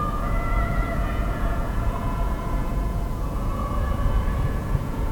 Sounds from inside the église Saint Martin